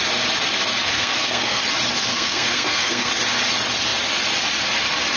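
Potato, aubergine and spinach-stem chorchori sizzling in a steel pan on a gas burner: a steady frying hiss. A spatula stirs through the vegetables in the second half.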